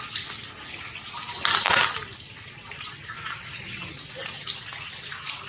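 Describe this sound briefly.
Rain falling on forest foliage.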